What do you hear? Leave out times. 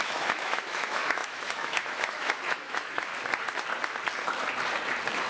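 Audience applauding.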